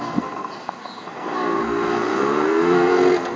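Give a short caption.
Big-bore 1986 Yamaha BW80's two-stroke single-cylinder engine pulling the bike along.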